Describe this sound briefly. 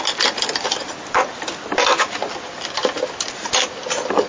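Steel bar clamps being loosened and taken off one after another, with irregular metal clicks and clatter as they are dropped into a pile.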